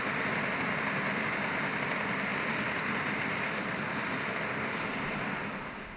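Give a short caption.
Radio-controlled model jet's small turbine engine running close by: a loud rushing noise with a steady high whine.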